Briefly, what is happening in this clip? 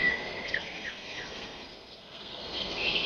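Small birds chirping and twittering in repeated clusters over a steady background hiss, with brief breaks a few times.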